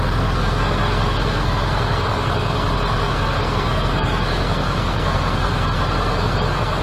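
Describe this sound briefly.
A 1997 Ford F-350's 7.3 Powerstroke turbo-diesel V8 running at a steady idle as the truck is backed slowly into a shop bay.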